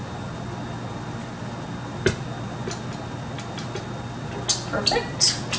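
A ladle and a plastic debubbler tapping and clinking against a glass canning jar and a pot while the jar is topped up with au jus: one tap about one and a half seconds in, then a quick run of clinks near the end, over a steady low hum.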